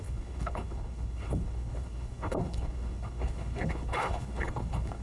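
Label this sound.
door pin hardware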